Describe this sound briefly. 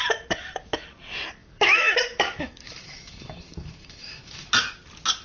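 Deliberate fake coughs in short separate bursts, a woman's coughing and a toddler's imitation of it, with pauses between them.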